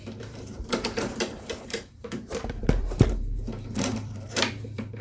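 Irregular clicks, ticks and rattles of a push mower's self-propel cable being pulled through its plastic clips on the handle, with a sharper click near the end. A faint steady hum runs underneath.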